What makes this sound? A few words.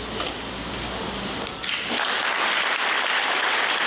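applause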